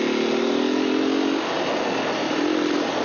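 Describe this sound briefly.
Small dirt bike's engine running under throttle while being ridden.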